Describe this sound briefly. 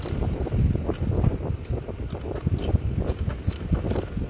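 Ratchet wrench on a long socket extension clicking in quick runs as the engine mount bolts are turned out, with low knocking and handling noise of the tool against the mount.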